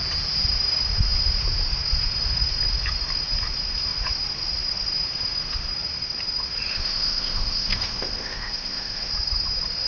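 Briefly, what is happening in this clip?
Steady high-pitched insect chirring throughout.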